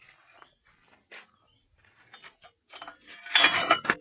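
A few faint clicks, then about three seconds in a short burst of sharp clicking and clattering with a faint ring.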